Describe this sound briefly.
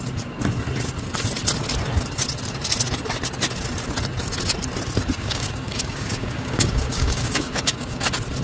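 Paper banknote being folded and creased by fingers: soft crinkling, rustling and scratching of the paper.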